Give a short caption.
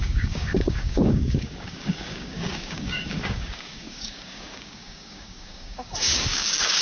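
Domestic ducks quacking now and then over rustling and handling noise.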